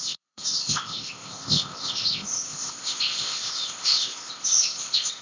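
Small birds chirping, many short high twitters a second, with a brief dropout to silence a little under half a second in.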